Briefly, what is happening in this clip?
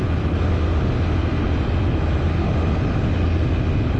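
Road traffic noise: a steady low engine and wind rumble.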